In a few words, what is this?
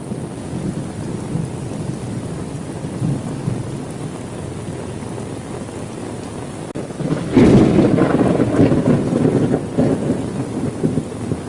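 thunderstorm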